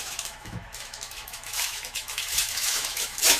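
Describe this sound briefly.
Baseball trading cards and their pack wrappers being handled close to the microphone: a run of rustling and crinkling with a few sharper brief scrapes.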